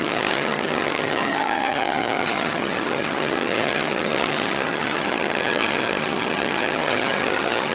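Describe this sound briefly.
Intermodal freight train's wagons, loaded with road trailers and containers, rolling past: a steady rumble of wheels on rails with scattered brief high squeals from the running gear.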